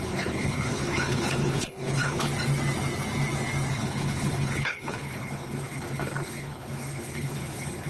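Rotary disc shear running with a steady low hum as it cuts a ring from steel plate. Sharp metallic clinks and knocks come from the plate against the machine, and the sound drops out briefly twice.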